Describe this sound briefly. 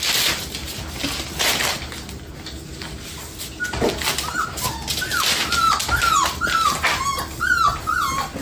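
Bullmastiff puppies at play.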